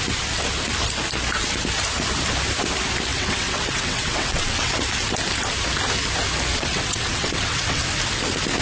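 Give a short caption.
Steady rain falling on a puddle and wet gravel path: an even hiss of rain with many small drop ticks scattered through it.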